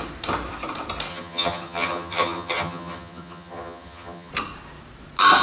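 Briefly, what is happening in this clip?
Small metallic clicks and scrapes of a hex key turning socket-head screws to fasten an end mount plate onto an aluminium rail.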